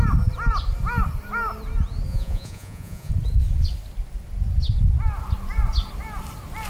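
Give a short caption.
A crow cawing in two runs of about six quick caws each.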